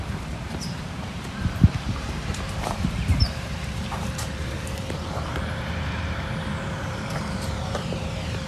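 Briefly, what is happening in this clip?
Outdoor street sound: scattered knocks and short high chirps.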